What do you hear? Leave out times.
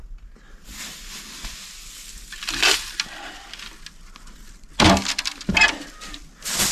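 Irregular knocks and cracks.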